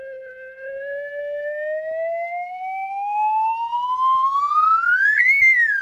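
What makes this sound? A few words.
whistle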